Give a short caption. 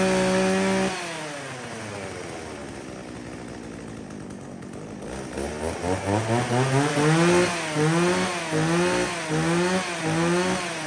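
Shindaiwa E300 two-stroke chainsaw being started: a few pulls of the starter cord.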